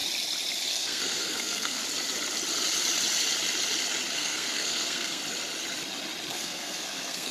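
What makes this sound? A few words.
stream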